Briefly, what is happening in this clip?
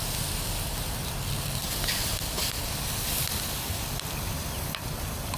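Skewered octopus and shallots being laid on a wire grill rack over hot charcoal.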